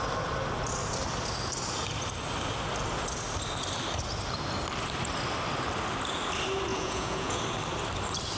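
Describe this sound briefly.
Handballs bouncing and players' feet moving on a sports hall floor during drills: many short, irregular knocks over a steady din.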